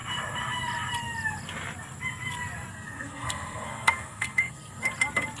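A rooster crowing: one long crow, then a shorter second one. From about four seconds in, quick sharp clicks and smacks of eating by hand, with a repeated short high chirp behind them.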